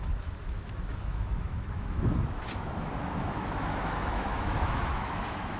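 Road traffic: a car passing, its tyre hiss swelling to a peak about four seconds in and then easing, over a low steady rumble.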